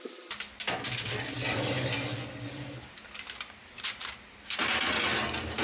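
Aluminium foil crinkling and rustling in two loud stretches, with sharp clicks and clinks of a glass baking dish against the metal oven racks in between, over a low steady hum.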